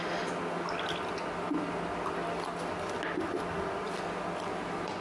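Cream pouring from a carton into a bowl in a steady stream, with a few light clicks and taps in the second half as the carton is handled.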